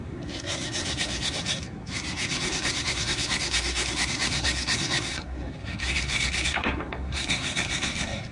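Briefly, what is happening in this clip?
A hand brush scrubbing the soapy engine casing of a Honda CD 70 motorcycle, in bursts of rapid back-and-forth strokes with short pauses between them. There is a sharp knock.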